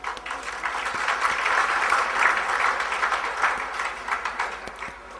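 Lecture audience applauding: a round of clapping that swells, then dies away near the end.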